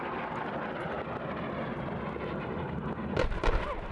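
Airstrike bombs exploding: two heavy booms a fraction of a second apart, about three and a half seconds in. Before them, a steady rushing noise that fits warplanes overhead.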